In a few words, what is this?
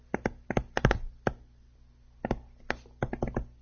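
stylus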